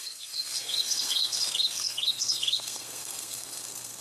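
A bird chirping: a quick run of short, high, down-slurred notes lasting about two and a half seconds.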